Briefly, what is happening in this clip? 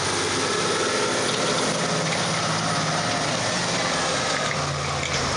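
A tractor's diesel engine running steadily under load as it tows a HE-VA Disc Roller short disc harrow through dry stubble, over the loud, even mechanical noise of the discs working the soil.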